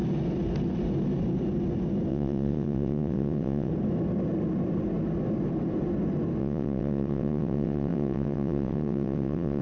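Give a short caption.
Jet airliner cabin noise during the takeoff roll: the engines running at takeoff power as a steady, loud, deep drone heard from inside the cabin.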